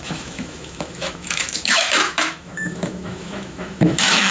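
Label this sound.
packing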